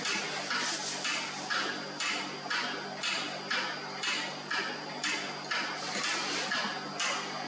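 Steady, even ticking at about two ticks a second, each tick sharp with a short ringing tail, over a faint low hum.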